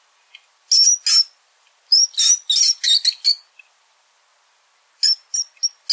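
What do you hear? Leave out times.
Rodent squeaking.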